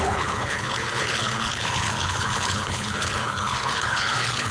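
Remote-controlled Trackmaster Thomas toy train running on plastic track: a small electric motor's steady hum with scattered light clicks of the wheels and track.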